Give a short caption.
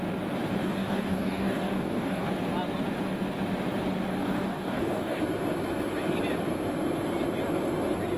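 Steady cabin noise inside a Boeing E-3 Sentry in flight: engine and airflow rumble mixed with equipment hum.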